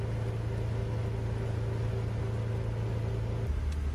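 Mercedes OM616 four-cylinder diesel of a motorhome droning steadily while driving on the motorway. About three and a half seconds in, its pitch drops to a lower note.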